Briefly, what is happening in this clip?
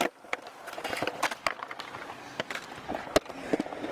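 Skateboard wheels rolling on smooth concrete, with sharp clacks of the board popping and landing throughout. The board also scrapes and knocks on the metal coping.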